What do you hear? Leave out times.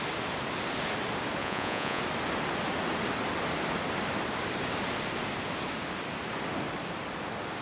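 Steady rushing of ocean surf breaking on rocks.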